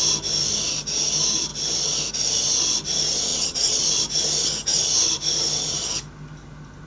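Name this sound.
whetstone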